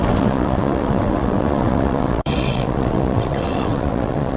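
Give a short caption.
Inside the cabin of an Iveco van driving at speed: steady engine, road and wind noise.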